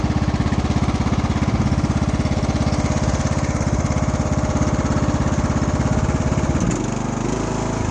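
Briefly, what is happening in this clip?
Briggs & Stratton 21 HP riding-mower engine running steadily, running good now that a misplaced carburetor main jet that was making it over-fuel has been fixed.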